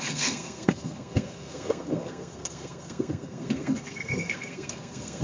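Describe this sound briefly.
Irregular knocks and clatter aboard a fiberglass fishing boat over a steady low background hum.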